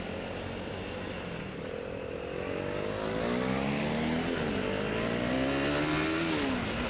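Motorcycle engine accelerating, its pitch rising. It dips briefly at a gear change about halfway through, climbs again, then drops as the throttle closes near the end. Wind rush on the mounted camera runs underneath.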